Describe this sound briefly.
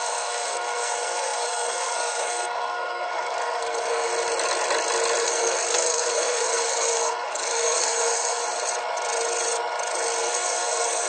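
A gouge cutting a spinning black cherry bowl blank on a wood lathe: a steady scraping hiss of shavings peeling off, easing off briefly many times as the cut lifts, over the steady hum of the running lathe.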